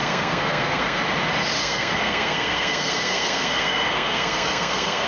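Nagoya City Subway Meiko Line train running underground: loud, steady running noise with a thin, steady high-pitched whine held over it.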